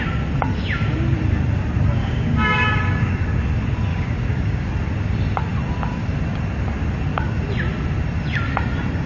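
Outdoor ambience: a steady low rumble with a faint high whine pulsing a few times a second, a few sharp clicks and short descending chirps, and a brief horn-like pitched tone about two and a half seconds in.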